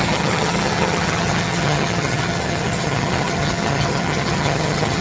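Kubota combine harvester running steadily while cutting a paddy crop: a low engine drone under a dense, even mechanical rush from the cutting and threshing works.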